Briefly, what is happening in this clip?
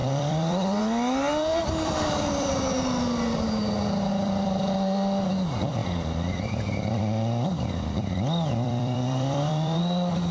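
2009 Yamaha R6's inline-four engine heard from the bike itself.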